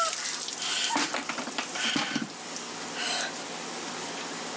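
Ice water running and dripping off soaked clothing onto the ground just after a bucket dump, with a few sharp knocks and clatters about one and two seconds in, then settling to a faint trickle. A short high yelp at the very start.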